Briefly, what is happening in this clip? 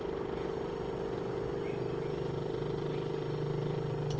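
Small metal lathe running steadily with a constant motor hum while its tool turns a cast-iron cylinder cover held in a three-jaw chuck. A few brief, high, rapidly pulsing bursts come and go over the hum.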